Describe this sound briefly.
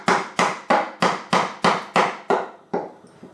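Wooden mallet striking the spine of a Nessmuk knife, batoning it down through a willow log.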